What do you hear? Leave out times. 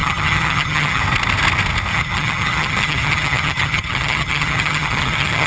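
Loud, steady rush of wind over a helmet camera's microphone in the airflow of a skydive, outside the jump plane and in freefall.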